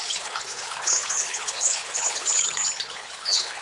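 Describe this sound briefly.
Many short, high chirps and twitters of juvenile brown-throated sunbirds (kolibri ninja, 'konin'), calling continuously over a steady trickle of water.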